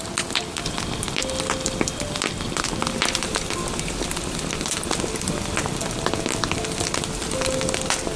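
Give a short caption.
Log fire crackling.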